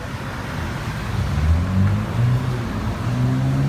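Street traffic: a motor vehicle's engine running close by, its low hum rising in pitch in steps over the last few seconds, over a steady hiss of city street noise.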